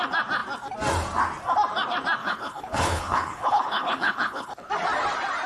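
Laughter in quick, rapid ha-ha pulses, coming in three rounds about two seconds apart, each opening with a short rush of noise, then a denser, steadier stretch of laughter from about four and a half seconds in.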